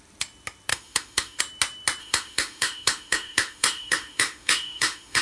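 A soft-faced mallet tapping a steel bevel gear onto a keyed shaft, about four steady taps a second that grow harder. A high ring from the steel part sounds under the taps. The gear is a snug fit on the shaft.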